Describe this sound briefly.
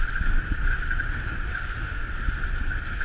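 Car driving on a snow-packed road, heard through a camera mounted outside on the bonnet: wind buffeting the microphone over a low rumble of engine and tyres, with a steady high whine throughout.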